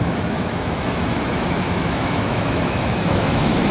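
Steady rushing roar of road traffic under a concrete flyover, with no distinct events standing out.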